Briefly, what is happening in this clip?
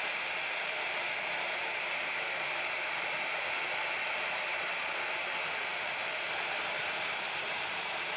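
Boeing 737 twin jet engines running at taxi power.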